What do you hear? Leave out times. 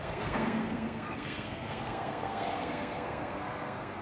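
Continuous heavy machinery noise in a concrete pole plant, with a few sharp metal clanks.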